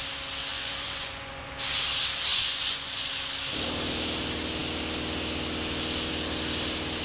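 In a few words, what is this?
machinery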